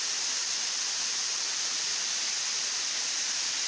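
Waterfall: water pouring down and striking the rocks, a steady loud rush with no breaks.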